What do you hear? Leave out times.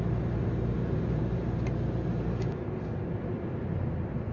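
Truck engine and road noise heard from inside the cab at steady motorway speed: a continuous low drone.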